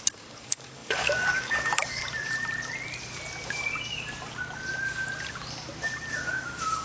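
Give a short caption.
A person whistling a slow, wandering tune, one clear note stepping up and down in pitch, over a faint steady low hum.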